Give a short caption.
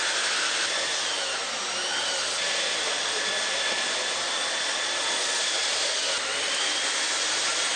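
Electric power tools running in a woodworking shop.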